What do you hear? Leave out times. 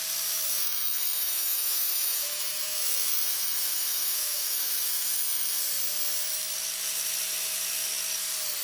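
Hand-held power grinder running steadily as it grinds the edge of a metal motorcycle chain guard down to fit, its motor pitch wavering slightly under load with a steady hiss of grinding.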